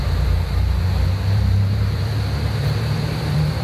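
JR Kyushu KiHa 220 diesel railcar's engine running as it pulls away from the platform, its low engine note stepping up in pitch about three seconds in as it gathers speed.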